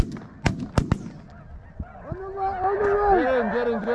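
A quick volley of about five shotgun shots in the first second or so, then snow geese honking in a dense chorus.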